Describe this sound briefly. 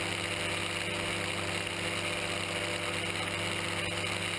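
Aerochute powered-parachute microlight's engine and propeller running steadily in cruise flight, heard from the pilot's seat over a constant hiss of rushing air.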